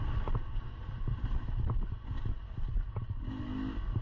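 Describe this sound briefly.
Beta 300 RR two-stroke dirt bike ridden over rough single track.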